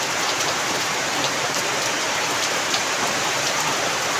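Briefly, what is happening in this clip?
Heavy rain falling steadily on a flooded yard and foliage: an even hiss of rain on standing water.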